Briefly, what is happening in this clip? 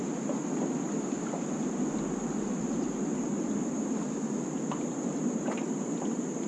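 River water lapping against the hull of a drifting boat, with small sharp splashes and ticks scattered through it. Over it runs a steady high-pitched hum.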